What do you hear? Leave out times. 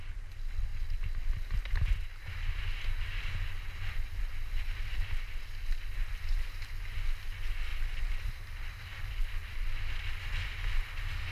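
Mountain bike descending a dirt singletrack at speed: wind buffeting the microphone over a constant rumble of tyres and frame on the trail, with occasional sharp knocks as the bike hits rocks and roots.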